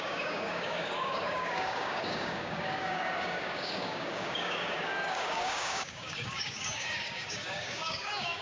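Basketball game sound in an arena: crowd noise with indistinct voices and court sounds. The crowd noise swells to a peak about six seconds in, then cuts off abruptly to quieter game sound.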